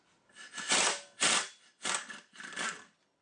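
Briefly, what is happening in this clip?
Cordless impact tool with a 6 mm Allen bit loosening pulley bolts: four short hammering bursts.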